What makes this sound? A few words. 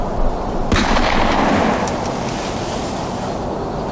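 rifle shot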